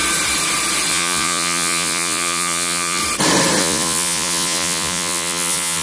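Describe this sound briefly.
GOLDFIST carpet washing machine running.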